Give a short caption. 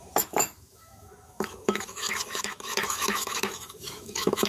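Metal spoon stirring and scraping inside a ceramic bowl, mixing flour and spices with water into a thick batter.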